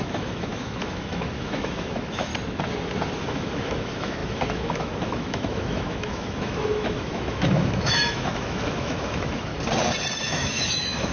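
Freight cars rolling past, their steel wheels clicking over the rail joints. A high-pitched wheel squeal rises briefly about seven and a half seconds in and again for about a second and a half near the end.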